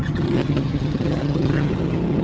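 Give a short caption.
Motocross motorcycle engines racing, repeatedly revving up and dropping back as the bikes accelerate and shift.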